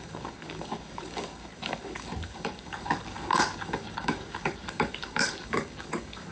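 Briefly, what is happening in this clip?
Old English Sheepdog puppy chewing a whole quail treat, its teeth cracking the crunchy bones in sharp, irregular crunches. The crunches come in flurries.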